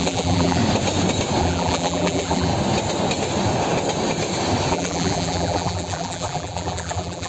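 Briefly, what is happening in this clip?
Bangladesh Railway intercity express train passing close at speed.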